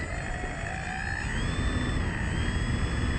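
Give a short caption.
Twin electric motors and propellers of a Hobby King DC-3 RC model plane whining, their pitch gliding up and down, as the plane rolls fast along a cracked runway. The landing gear clatters over the cracks.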